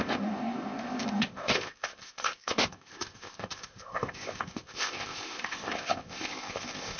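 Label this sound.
electric motor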